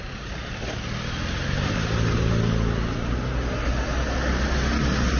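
Car engine running as a car drives close past on a city street, a low hum that grows louder about one and a half seconds in and stays strong.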